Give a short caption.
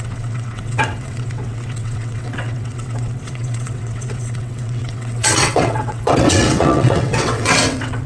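A utensil scraping and stirring in a pan to work out the last of the gravy, faint for most of the time over a steady low hum.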